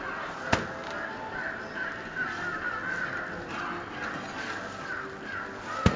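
Two sharp knocks about five seconds apart, the metal scraper striking the jianbing griddle, over a steady raspy hiss of cooking and kitchen noise.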